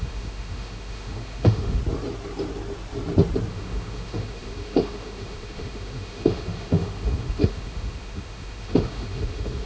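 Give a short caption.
Kitchen handling noises around a nonstick frying pan of sausage slices and onion on the stove: irregular knocks and clatters over a low rumble.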